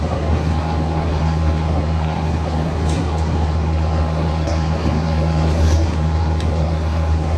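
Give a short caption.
Double-decker bus engine droning steadily as the bus drives, heard from inside the passenger deck, with a few brief knocks and rattles of the bodywork.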